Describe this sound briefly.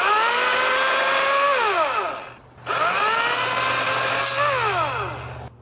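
Greenworks 80 V cordless electric chainsaw cutting pine branches in about eight separate bursts of the trigger.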